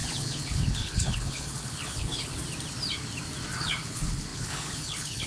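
Birds chirping: many short high notes, each falling in pitch, a few a second, over a low rumble of wind on the microphone.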